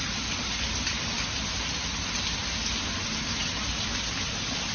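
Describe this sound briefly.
Rain falling steadily: an even hiss with scattered sharp drop ticks throughout.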